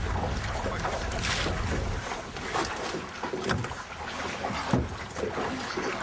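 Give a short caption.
Wind buffeting the microphone on a small open boat at sea, with water against the hull and a few sharp knocks.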